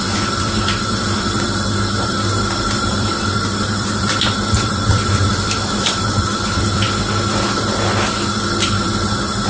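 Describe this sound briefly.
Apple doughnuts frying in hot oil in a pan, a steady sizzle.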